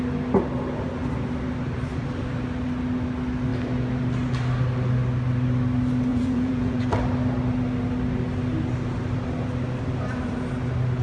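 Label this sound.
mechanical hum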